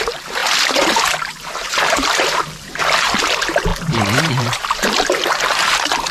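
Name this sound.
water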